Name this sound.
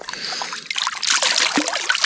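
water splash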